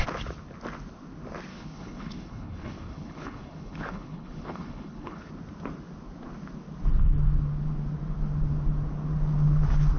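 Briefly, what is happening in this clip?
Footsteps on a dry forest trail of dirt and grass, a scatter of short crunches and clicks.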